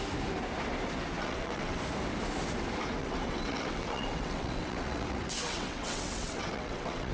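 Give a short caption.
R62A subway train pulling into an elevated station and braking.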